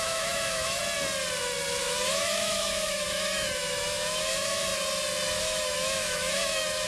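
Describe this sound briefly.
Quadcopter's electric motors and propellers whining, heard from a camera on the craft, the pitch wavering up and down with throttle as it descends to land.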